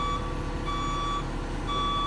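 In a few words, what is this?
reversing alarm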